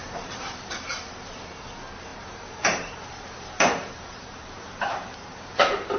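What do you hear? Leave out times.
Metal spatula knocking and scraping against an iron kadhai as frying vegetable slices are stirred.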